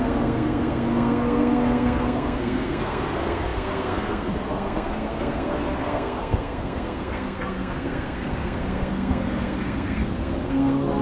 Jacksons Ln, Scarborough, UK - Gold Cup 2020 ...
Gold Cup 2020 ... Classic Superbikes ... Memorial Out ... dpa 4060s to Zoom H5 ...